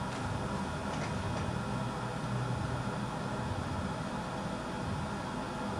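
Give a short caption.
Steady mechanical drone with a constant hum, unchanging throughout.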